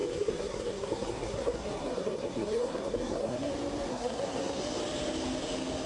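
Meitetsu 7000 series Panorama Car electric train pulling past close by as it gathers speed: a whine that rises steadily in pitch over the rumble of the wheels, with a second, lower whine joining in the later half.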